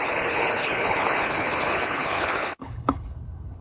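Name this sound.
angle grinder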